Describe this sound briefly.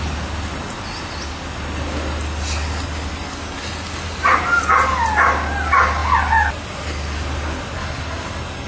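German Shepherd puppy vocalizing during a tug game: short high yips and whines scattered through.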